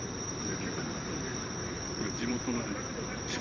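Insects singing in the night air: a steady, high-pitched trill with faint voices beneath.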